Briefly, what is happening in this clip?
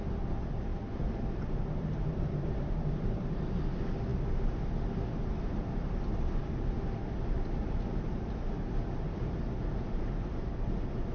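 Steady engine and road noise inside a lorry cab cruising at constant speed: an even low rumble with a constant engine hum that does not change pitch.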